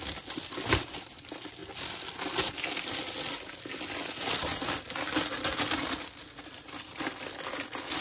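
Thin clear plastic dust cover crinkling and rustling as hands pull it off a rolled canvas, with a light knock about a second in.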